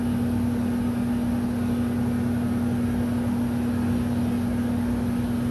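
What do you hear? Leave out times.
Handheld electric heat gun running with a steady, unchanging hum while it heat-shrinks window tint film on glass.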